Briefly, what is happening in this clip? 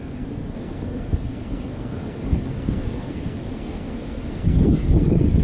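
Wind buffeting the microphone: a low rumble that comes in several gusts, swelling and fading.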